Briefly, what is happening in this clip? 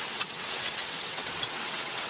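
Heavy rain pouring steadily in a thunderstorm.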